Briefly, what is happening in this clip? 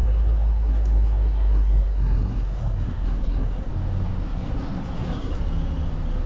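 Route bus heard from inside the passenger cabin while moving: a steady heavy low rumble of engine and road noise. A drive whine slowly rises and falls in pitch as the bus speeds up and slows.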